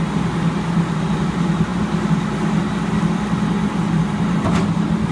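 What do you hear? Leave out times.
Crane Carrier garbage truck with a Leach rear-loader body running with a steady diesel hum while the cart tippers lift and dump refuse carts. Sharp bangs of carts knocking against the tipper and hopper come in three clusters.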